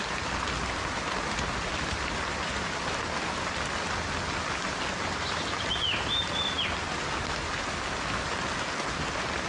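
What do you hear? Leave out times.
Steady rain falling, an even patter that does not change.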